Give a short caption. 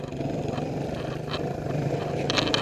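Suzuki DR350 single-cylinder four-stroke trail-bike engine running at low revs while riding up a rocky, overgrown trail, with frequent sharp cracks and scrapes of branches and brush against the bike.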